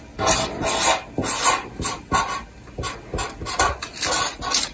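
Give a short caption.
Black felt-tip permanent marker writing capital letters on lined paper: a faint, quick, irregular run of short scratchy pen strokes.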